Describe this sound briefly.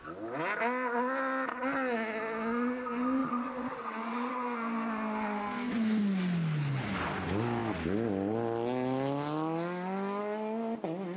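A rally car's engine revs hard through the gears, its pitch climbing and falling again and again as it accelerates, shifts and brakes.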